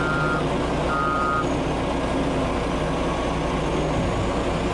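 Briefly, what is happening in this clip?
Heavy diesel engines of a Scania coal-hauling truck and a CAT motor grader running steadily.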